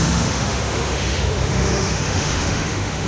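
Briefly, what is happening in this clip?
A motor vehicle engine running close by, its low hum swelling and easing several times.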